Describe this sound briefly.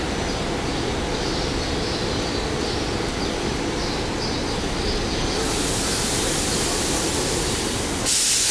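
SEPTA regional rail train rolling along the station track with a steady rumble.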